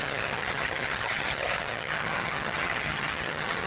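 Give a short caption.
O scale toy trains running on three-rail tinplate track: a steady, hissing rattle of metal wheels on the rails, heard close up from a car riding the train.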